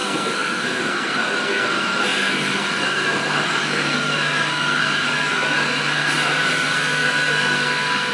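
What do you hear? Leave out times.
Automatic bucket filling line running: a steady machine whir of conveyors and motors with several constant tones.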